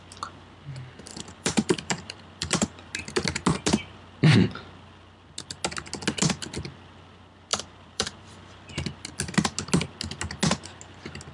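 Typing on a computer keyboard: irregular runs of quick key clicks broken by short pauses.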